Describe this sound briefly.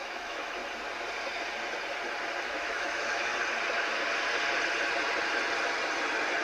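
Double-headed narrow-gauge steam train, a George England 0-4-0STT and a Double Fairlie 0-4-4-0T, approaching with a mixed train: a steady noise of the working engines and train growing gradually louder.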